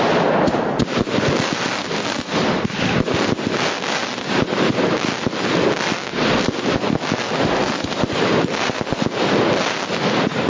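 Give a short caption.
Fireworks display: a dense, continuous run of bangs and crackling shell bursts.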